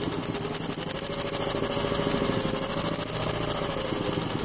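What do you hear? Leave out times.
Sewing machine running at a steady fast speed, its needle stitching continuously as free-motion embroidery is worked in a hoop.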